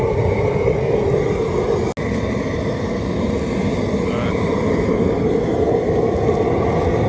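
Propane burner under an R&V Works Cajun seafood boiler running with a steady roar, the seasoned water in the vat at a rolling boil. The sound drops out for an instant about one and a half seconds in.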